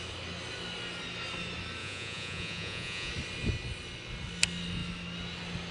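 A steady motor hum with a high whine over it, with a sharp click about three-quarters of the way through.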